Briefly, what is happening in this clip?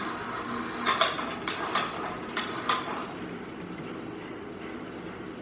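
Metal rattling and clanking in irregular bursts as the electric hoist's trolley rolls along the steel arm of a jib crane for loading beehives, over a steady low hum.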